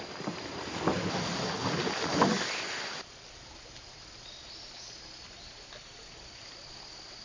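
Nylon fabric of a Decathlon 2 Seconds Easy blackout pop-up tent rustling and swishing as it is handled, for about three seconds. Then it cuts off suddenly to quiet outdoor background with a faint steady high whine.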